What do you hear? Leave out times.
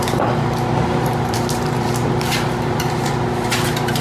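Glass grain-spawn jars knocking and clinking as lids are screwed on and the jars set down on a wooden table, about five sharp knocks spread out.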